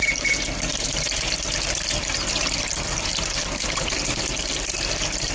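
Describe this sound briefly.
Steady trickle of running water.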